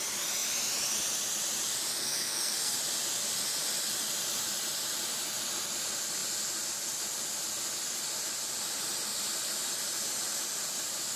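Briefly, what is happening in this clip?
Gas brazing torch flame hissing steadily as it heats a copper tube joint to melt a silver brazing ring.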